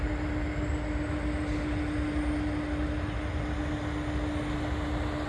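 Boeing 767-200 converted freighter on final approach, heard from the ground: a steady jet rumble and hiss with a constant low hum under it.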